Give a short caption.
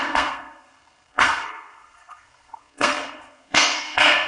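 Hard plastic clacks and knocks from a Makita E2835 chainsaw's red cover and housing being pressed into place and handled, about seven sharp hits at uneven intervals.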